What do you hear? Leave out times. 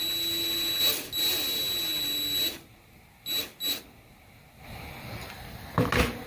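Cordless drill running in bursts, twisting two coiled copper wires held at the far end in nylon-jaw pliers: the motor spins up with a rising whine, runs steadily, stops and starts again.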